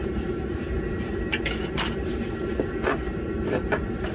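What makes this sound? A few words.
knife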